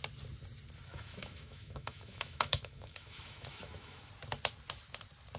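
Split firewood crackling and popping in an open wood-burning tent stove: irregular sharp pops, several a second at times, over a low steady rumble.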